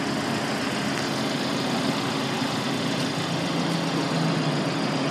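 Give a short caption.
Steady low hum of outdoor background noise, like an idling vehicle engine.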